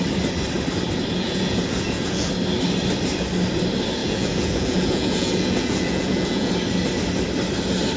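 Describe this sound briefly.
Freight train of tank cars rolling past close by, a loud, steady noise of steel wheels on rail.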